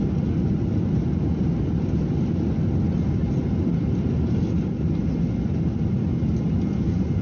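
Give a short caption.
Steady cabin noise inside a Boeing 777-200ER airliner in flight: an even, low rush of engines and airflow.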